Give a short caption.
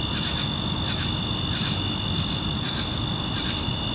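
Night chorus of crickets: a steady high trill.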